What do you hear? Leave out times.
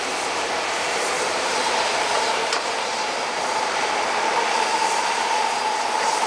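Hydraulic excavators digging mud: steady diesel engine and hydraulic noise, with a few sharp metallic clanks scattered through it.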